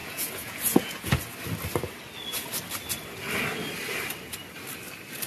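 A fine-mesh shrimp net being shaken out over a plastic basket: a handful of knocks and clatters about a half to one and a half seconds in, then light scattered clicks and patter as the tiny shrimp drop out.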